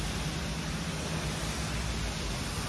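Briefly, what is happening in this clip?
Steady low rumble of road traffic on the bridge, with wind buffeting the microphone.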